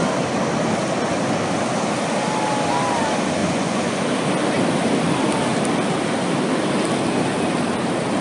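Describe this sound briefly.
Ocean surf breaking and washing up the beach: a steady rush of waves.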